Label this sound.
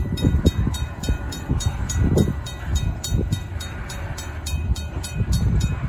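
train crossing bell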